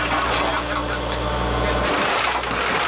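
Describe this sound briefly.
Bobcat mini excavator's diesel engine running, heard from inside the cab as the joystick is worked.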